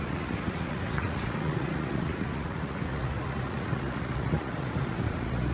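Steady city traffic noise, an even low rumble with no distinct events.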